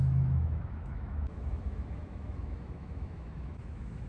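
Low, uneven outdoor rumble, loudest in about the first second and then steady.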